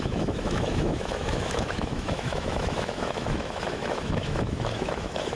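Wind rumbling on the microphone, over a car engine and the hoofbeats of a harness horse and sulky on the dirt track.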